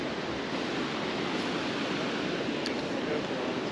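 Steady, even rush of flowing creek water.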